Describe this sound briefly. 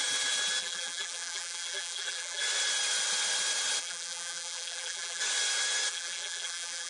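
Vacuum cleaner running steadily with a whine, its nozzle drawn down the dust-clogged fins of a portable air conditioner's coil.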